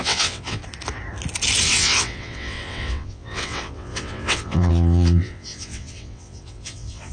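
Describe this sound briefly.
Paper sticker-pack wrappers being torn open by hand, in a series of short rips and crinkles.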